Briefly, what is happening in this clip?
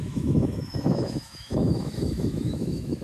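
Freewing F-18 electric ducted-fan RC jet flying high overhead, its fan whine faint and slowly falling in pitch. It sits under a louder gusty rumble, typical of wind on the microphone, that swells and drops several times.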